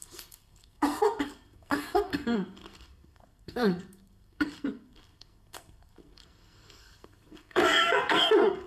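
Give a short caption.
A woman coughing in short fits.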